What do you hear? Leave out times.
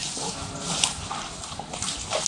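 Irregular rustling and light crunching steps through dry field cover.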